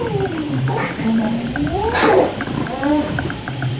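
A cat meowing several times, each call drawn out and rising then falling in pitch, with a brief noisy burst about two seconds in. Under it runs a faint, regular gurgling of ink draining from an upturned bottle into an Epson L3150 EcoTank's ink tank.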